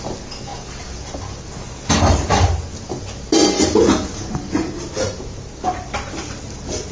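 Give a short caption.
Silicone spatula stirring poha (flattened rice) in a steel kadai: irregular scraping and knocking against the pan, with a few sharper clanks.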